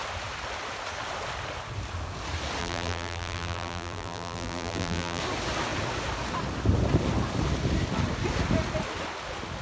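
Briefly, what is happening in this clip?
Small sea waves breaking and washing up over the shallows of a sandy beach, the surf swelling and ebbing.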